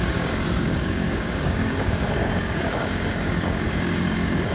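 Honda GX35 35cc four-stroke engine driving a small pontoon boat, running steadily under way.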